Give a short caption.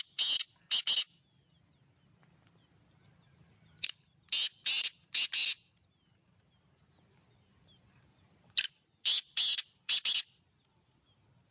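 Francolin (teetar) calling from a cage.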